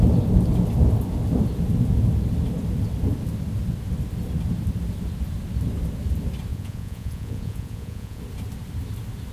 Summer Storm in Valencia
Sound hunter from Valencia, Spain